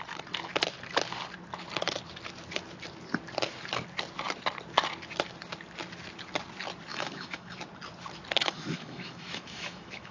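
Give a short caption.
Raccoons chewing and crunching food close by: irregular sharp crunches and clicks.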